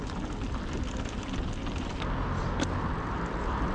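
Steady rolling and wind rumble while riding a bicycle through city traffic, with a few light clicks and rattles. The noise turns a little brighter about halfway through.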